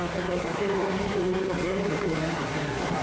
Ln., Jingping Rd., Zhonghe Dist., New Taipei City - Walking in a small alley
Walking in a small alley, Sony ECM-MS907, Sony Hi-MD MZ-RH1